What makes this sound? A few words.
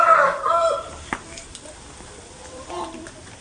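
rooster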